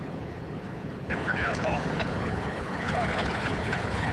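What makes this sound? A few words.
diesel locomotive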